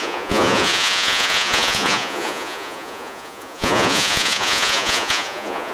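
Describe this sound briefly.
16-shot firework cake firing shot after shot.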